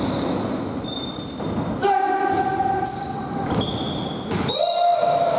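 Volleyball rally in an echoing gym hall: the ball being set and spiked, with sneakers squeaking on the court floor. Two longer held squeals come about one and a half seconds in and again near the end.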